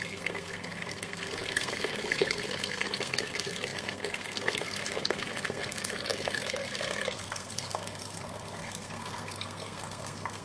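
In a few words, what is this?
pouring liquid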